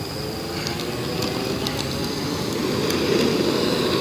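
Low rumbling noise that swells about two and a half seconds in and then eases, over a steady high drone of insects.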